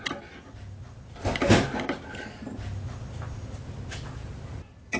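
A spoon clinking lightly in a ceramic cup as a drink is stirred, with one loud thud or crash off to the side about one and a half seconds in.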